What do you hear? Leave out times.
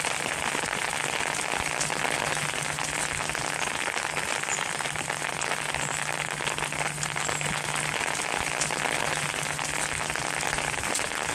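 Heavy rain pattering on an umbrella held just above the microphone, a dense mass of small drop ticks.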